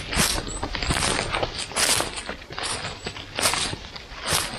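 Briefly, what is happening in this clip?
Irregular crackling and rustling of moss, twigs and dry leaves on the forest floor as hands pull up a mushroom and part the low plants.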